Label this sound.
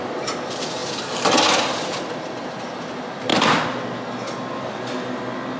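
oven door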